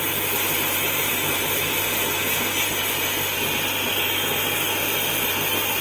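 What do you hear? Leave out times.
Gas torch flame burning steadily with a loud hiss and a low hum underneath, heating small metal pieces on a honeycomb soldering board.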